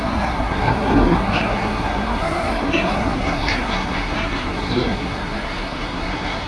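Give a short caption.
Riverside outdoor ambience: a steady rush of flowing water and wind.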